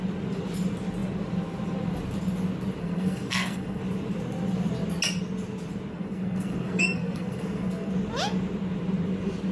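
Rose-ringed parakeet (Indian ringneck) giving short, sharp calls, about five spread a second or two apart, over a steady low hum.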